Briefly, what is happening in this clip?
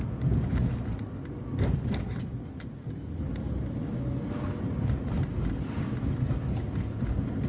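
Car engine and tyre road rumble heard from inside the cabin while driving, steady and low, with a few brief light knocks and rattles along the way.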